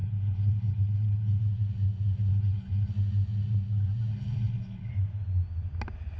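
Wind buffeting the microphone of a selfie-stick camera during a tandem paraglider flight: a loud, uneven low rumble that eases off near the end, with a single sharp click shortly before the end.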